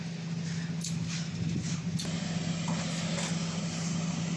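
Steady low mechanical hum, one unchanging tone, with a few faint clicks over it.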